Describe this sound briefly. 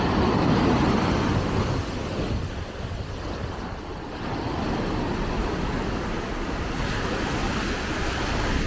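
Rough sea surf breaking and washing up a sandy shore, with wind rumbling on the microphone.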